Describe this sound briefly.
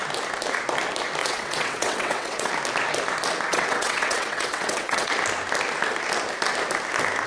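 Concert audience applauding, many hands clapping steadily.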